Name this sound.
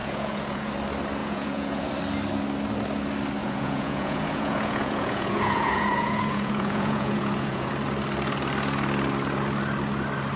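engine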